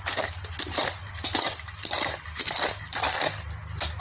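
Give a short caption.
Small hand shovel digging into dry, rooty soil: repeated irregular stabs, scrapes and crunches as the blade cuts in and levers earth out.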